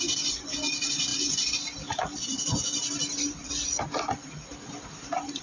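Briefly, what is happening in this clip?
Wire brush scrubbing a wet, rusty steel cleaver blade.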